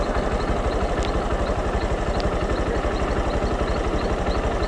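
Motorcycle engine idling steadily, an even low pulsing with no revving.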